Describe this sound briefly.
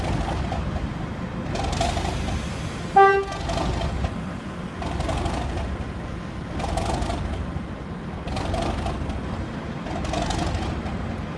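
Ex-TGR Y6 Bo-Bo diesel locomotive running.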